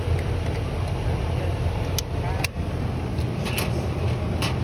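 Steady low hum of an outdoor central air-conditioning condenser unit running, with a few short clicks about halfway through and near the end.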